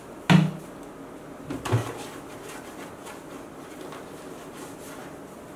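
A plastic sewing machine body being handled and wiped with a cloth: a sharp knock a little under half a second in and a softer one about one and a half seconds in, then faint rubbing.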